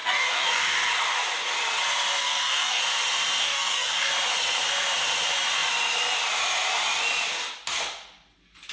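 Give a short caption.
A few separate rubber-mallet knocks on vinyl plank flooring.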